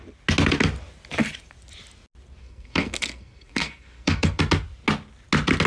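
Plastic fidget toys being set down and handled on a paper sheet: a string of sharp clacks and taps, some coming in quick runs of two or three.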